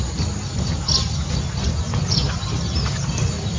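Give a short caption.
Steady low rumble of wind on the microphone outdoors, with brief high chirps now and then.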